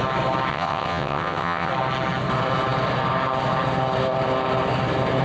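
Piston engine of a vintage propeller aircraft running steadily at low power while taxiing.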